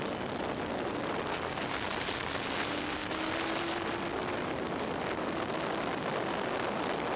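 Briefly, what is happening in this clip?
Onboard sound of a Locost race car with a Yamaha R1 motorcycle engine at racing speed: a steady engine drone under heavy wind buffeting on the camera microphone.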